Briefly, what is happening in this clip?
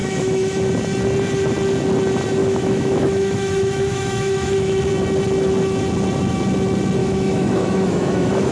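Quadcopter's electric motors and propellers droning steadily in flight, heard up close from a phone mounted beneath it, with one strong held pitch over a rushing noise. The motors are working hard to carry the heavy phone payload.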